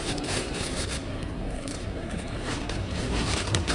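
White plastic spoon cutting into a layered strawberry mille-feuille cake on a paper towel: a faint, irregular run of small crackles and rustles as the pastry layers and paper give way.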